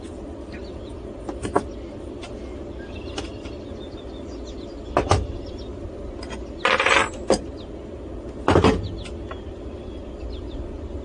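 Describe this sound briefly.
Metal hand tools clinking and knocking as they are handled and set down on a plywood workbench.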